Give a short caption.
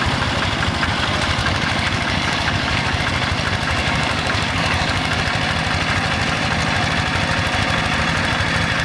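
Single-cylinder Yanmar diesel engine of a Quick G1000 hand tractor running steadily under load as it pulls its implement through paddy mud.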